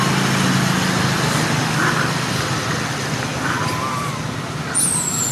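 Outdoor background: a steady low hum that stops about two and a half seconds in, a few faint short chirps, and a brief high-pitched whistle near the end.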